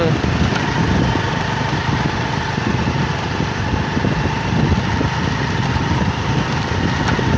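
Motorcycle engine running steadily while riding, with a dense rush of road and wind noise.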